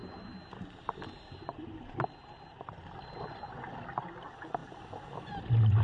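Underwater sound at a scuba diver: a steady watery hiss with scattered sharp clicks, then a brief low bubbling rumble near the end, typical of regulator exhaust bubbles.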